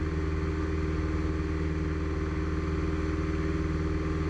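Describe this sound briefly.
A light aircraft's engine and propeller running steadily in level flight, heard from inside the cabin.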